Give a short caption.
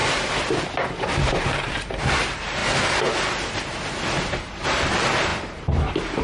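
Plastic parts of a small personal smoothie blender being handled and fitted together: irregular clicks and knocks, with stretches of rustling.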